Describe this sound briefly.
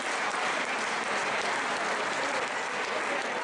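Audience applauding steadily, a dense clapping that holds at one level throughout.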